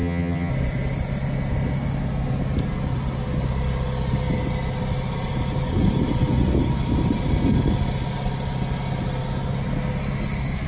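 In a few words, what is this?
car engine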